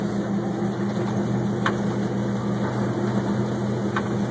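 Bedini window motor, an electric pulse motor driving a small boat, running with a steady hum at low speed on 6 volts, over a hiss of water and wind. Two faint clicks, about two and four seconds in.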